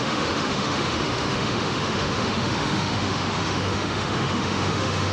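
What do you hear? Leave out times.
Harmeet combine harvester running, a steady loud drone of its engine and machinery.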